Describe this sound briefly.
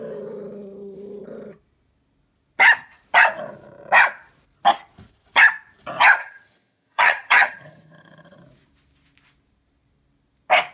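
Puppy barking repeatedly in short, sharp yaps at a fox outside the window.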